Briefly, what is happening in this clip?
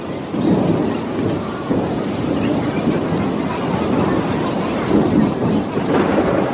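Heavy rainstorm.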